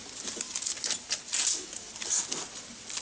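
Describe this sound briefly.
Banknotes being flicked through and counted by hand.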